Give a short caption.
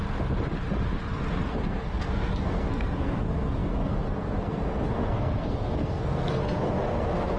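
Steady wind buffeting the microphone of a camera on a moving bicycle, with road noise underneath.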